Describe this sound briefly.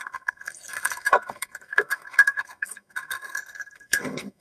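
String winder turning a mandolin's tuning pegs as new strings are wound on: a dense, continuous rattling and clicking, with the loose strings jingling.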